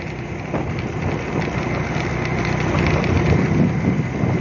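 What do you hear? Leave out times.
Motorcycle engine running steadily while riding, with wind buffeting the microphone and a few sharp knocks.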